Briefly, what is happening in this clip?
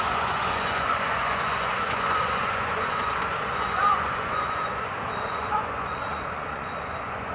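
Steady drone of idling emergency vehicles, with faint voices in the background.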